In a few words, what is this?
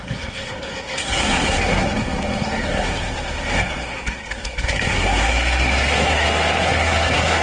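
car engine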